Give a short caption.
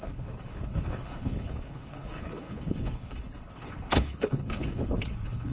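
Wind buffeting the microphone aboard a small open fishing boat at sea, over the rush of the choppy water, with scattered knocks on the boat.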